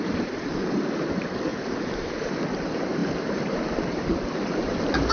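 River water rushing steadily over a rocky rapid.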